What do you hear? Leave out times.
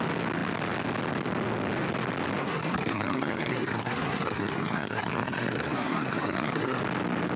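Steady rush of wind and road noise from riding at speed on a 2018 Kawasaki Ninja 650.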